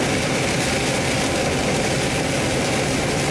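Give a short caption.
Steady drone heard inside a vehicle driving on a wet highway in hard rain: engine and tyre noise mixed with rain hitting the body.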